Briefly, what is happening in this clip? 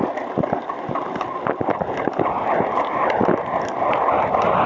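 Bicycle ride heard through an action camera's built-in microphone: a steady rush of tyre and wind noise, peppered with small rattles and knocks.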